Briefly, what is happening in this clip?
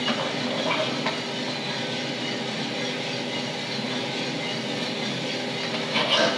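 1 kg Mill City drum coffee roaster running early in a roast, a steady whooshing hum from the turning drum and fan.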